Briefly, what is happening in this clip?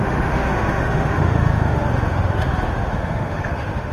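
Motor scooter being ridden.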